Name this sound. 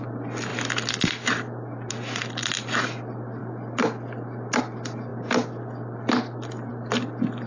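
slime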